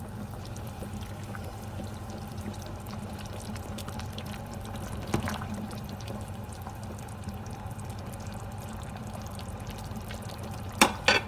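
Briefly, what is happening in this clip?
Pot of pork sinigang simmering on the stove: a steady bubbling with a low hum under it, broken by a few short sharp clicks.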